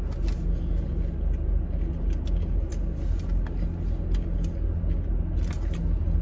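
Steady low hum of an idling car, heard inside the cabin, with faint scattered clicks from chewing a crispy fried cheese curd.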